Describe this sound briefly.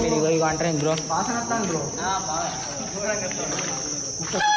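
Crickets chirping in a steady high-pitched trill.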